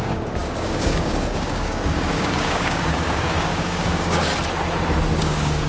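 An E30 BMW 3 Series car driving fast on a dirt road: engine running with tyre noise on gravel. A low steady drone comes in about halfway.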